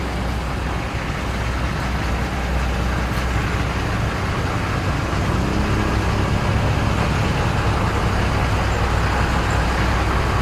Soundwalk around Chigorodó's market place.
By the time the recording was made the market was already closing down. There wasn't any pre-established route. It was more a derive exercise in which I followed my ears everywhere.
Zoom H2n with a DIY stereo headset with Primo E172 mic capsules.
The entire collection of Chigorodó's recordings on this link